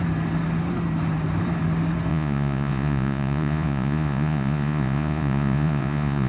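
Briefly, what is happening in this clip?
Heavy truck's diesel engine running steadily at one unchanging engine speed, a constant low drone with no revving.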